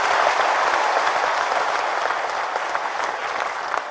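Audience clapping, a dense round of applause that dies away toward the end.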